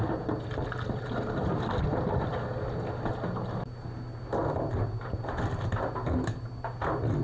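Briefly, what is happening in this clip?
Kitchen work over a steady low hum: a knife knocking and scraping as a large fish is cleaned and cut in a stainless-steel sink.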